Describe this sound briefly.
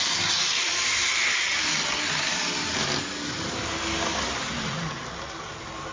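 Atlas N scale Alco RS3 model diesel locomotive running on its track: a steady whir from its electric motor and wheels.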